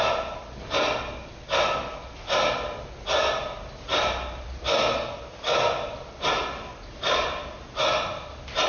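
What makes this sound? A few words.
breathing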